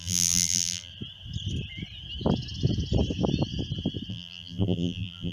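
Air hissing out of a frost-free yard hydrant's spout as water advances along a newly laid PEX line and pushes the air ahead of it: the sign that water is on its way. About half a second in, the wide rushing hiss narrows to a steadier, thinner hiss as a thumb partly covers the spout.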